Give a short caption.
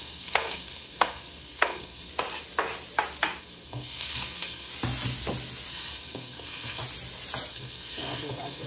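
Chopped onion frying in butter in a non-stick wok, sizzling steadily, while a wooden spatula stirs it and knocks and scrapes against the pan.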